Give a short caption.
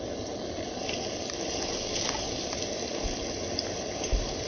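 Minari-jeon (Korean water dropwort pancake) frying in hot oil in a pan.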